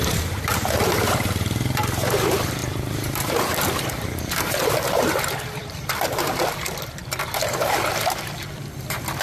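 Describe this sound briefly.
Busy street ambience: a motor engine runs steadily under indistinct background voices.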